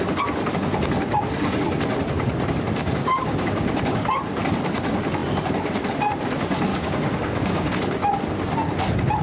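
Pedal boat being pedaled: its paddle wheel churning the water with a steady clatter, and short high chirps now and then.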